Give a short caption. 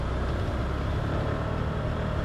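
Scooter engine running while riding, its pitch rising and falling with speed over a steady low rumble.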